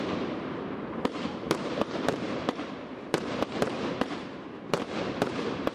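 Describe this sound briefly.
Fireworks display.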